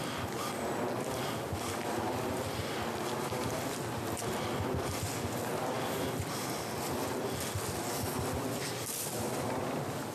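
Footsteps on leaf litter and dry ground, with scattered small clicks and knocks, over a steady hiss of wind.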